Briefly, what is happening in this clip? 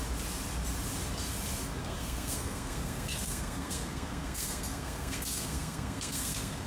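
Cloth wiping the blades of a ceiling fan.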